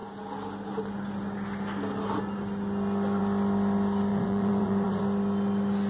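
Automatic voltage stabilizer's relay humming with a steady, loud mains buzz, a fault sign that comes with the unit's high output voltage.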